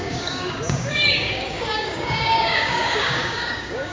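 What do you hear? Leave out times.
A volleyball rally in a gymnasium.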